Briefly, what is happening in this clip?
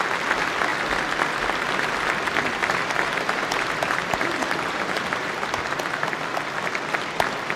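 A large audience applauding.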